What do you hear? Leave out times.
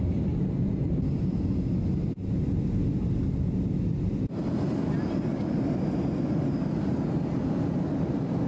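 Steady low noise of a jet airliner's engines and airflow heard inside the passenger cabin.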